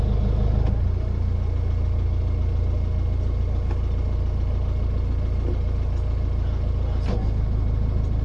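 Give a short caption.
Narrowboat's diesel engine running at low revs, its note changing a few times as the throttle is adjusted.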